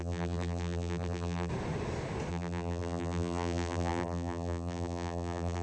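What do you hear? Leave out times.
Steady city street noise of electric trams running on the street tracks among passing traffic, with no single event standing out.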